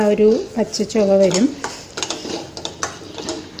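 A metal spoon stirring and scraping thick chilli masala around a stainless steel kadai, with irregular small clicks and scrapes of metal on metal, most plainly in the second half.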